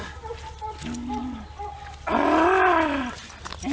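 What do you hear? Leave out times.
Dog giving a series of drawn-out, whining yowls that rise and fall in pitch while heeling.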